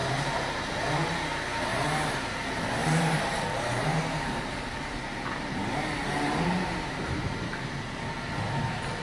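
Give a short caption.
A steady mechanical din of machinery running, with a faint constant hum.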